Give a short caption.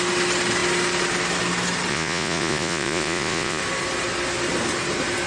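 Machinery of a plantain chip production line running: a steady, loud mechanical hum with a constant low drone and a higher tone over a noisy rush.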